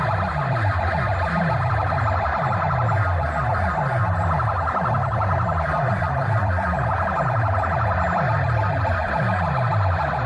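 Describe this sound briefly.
Several DJ sound-system speaker stacks playing competition tracks at full volume: falling bass sweeps repeating in quick succession, under a steady siren-like midrange wail.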